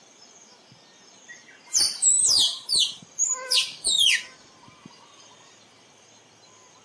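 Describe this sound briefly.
Tree squirrel calling: three bouts of rapid, high-pitched chirps, each note sliding steeply downward.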